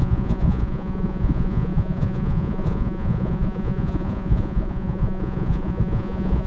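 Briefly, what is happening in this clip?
Audi A3 driving at a steady highway speed: constant road, tyre and wind noise with a low engine drone, unchanging throughout, with a few faint ticks.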